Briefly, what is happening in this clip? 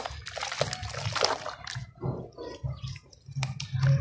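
Hands squeezing and kneading soft wet sand-and-cement paste in a tub of muddy water: irregular squelching and splashing.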